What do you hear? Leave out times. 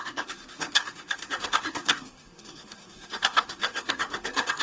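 Wooden stylus scratching the black coating off a scratch-art paper sheet in runs of quick, short strokes, with a few brief pauses between runs.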